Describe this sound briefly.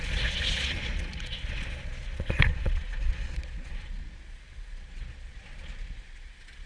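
Snowboard sliding and scraping over snow, a rough hissing scrape with wind buffeting the microphone.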